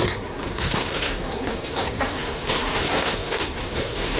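Packaging from a box of trading cards being handled, crinkling and rustling in irregular bursts with a few sharp clicks.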